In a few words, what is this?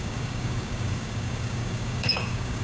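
RC transmitter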